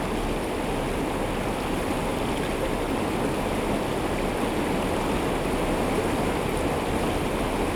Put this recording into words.
Beside the creek, Stream sound, Traffic sound, Birds sound, Binaural recording, SoundDevice MixPre 6 +RODE NT-SF1 Bin+LR